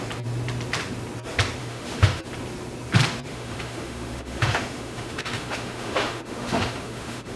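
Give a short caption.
Bare feet stepping, pivoting and stamping on a hardwood floor during a taekwondo form, with the sharp snap of the uniform on strikes and kicks.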